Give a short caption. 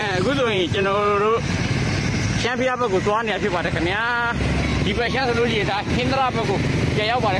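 Steady low rumble of road traffic, motorbike and truck engines running.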